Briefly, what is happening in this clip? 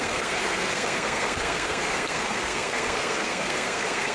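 Rocky mountain stream rushing and splashing over stones, a steady rush of water.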